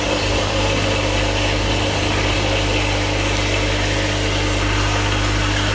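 Steady low hum of an aquarium air pump driving a sponge filter, unchanging throughout.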